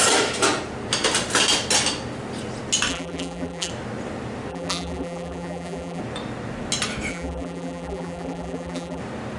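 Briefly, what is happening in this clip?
Dishes and metal cutlery clattering.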